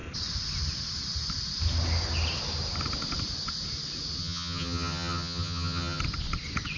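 Steady high-pitched insect chorus that starts abruptly just after the opening, with scattered light ticks and a low rumble beneath it.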